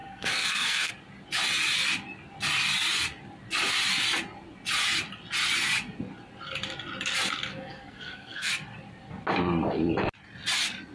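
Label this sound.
spray can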